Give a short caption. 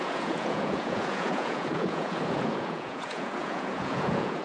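Water of the Bukhtarma River making a steady, even rushing noise.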